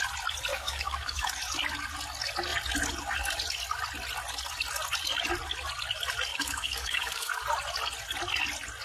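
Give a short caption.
Water splashing and trickling steadily, poured from a bamboo pipe down a mud-built waterfall into a pond.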